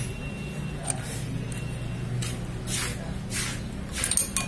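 Sharp metallic click, then scattered short clinks and scrapes as a nut on a gearbox casing is turned by hand and then with an open-end spanner, over a steady low hum.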